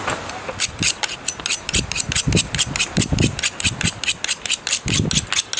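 Kitchen knife being sharpened against another steel implement: quick, even strokes of metal scraping on metal, about six a second, with a faint high ring and a few low knocks in between.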